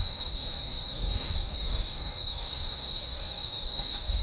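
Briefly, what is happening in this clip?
Steady, high-pitched chorus of night insects, a single unbroken trill. A few dull low thumps are heard.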